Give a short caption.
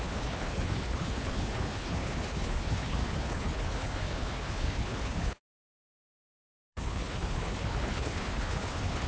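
Steady, even hiss of heavy rain, spread evenly from low to high pitches with no separate drops or thunder.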